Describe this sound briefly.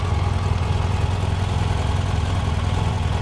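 2016 BMW F 800 GS's 798 cc parallel-twin engine idling steadily.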